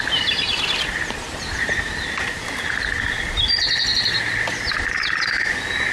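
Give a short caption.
Japanese robin (komadori) singing.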